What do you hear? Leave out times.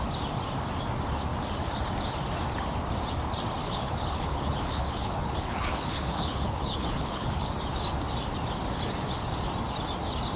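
A flock of crows cawing.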